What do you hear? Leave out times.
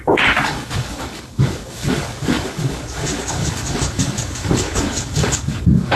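Pool balls in play.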